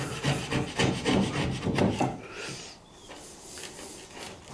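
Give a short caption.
A wood chisel pushed by hand paring out a hinge rebate in a timber door frame: several short scraping strokes as the blade shears off chips.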